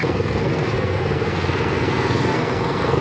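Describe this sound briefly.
Several motocross dirt bike engines running as the bikes ride around a dirt track, their revs rising and falling.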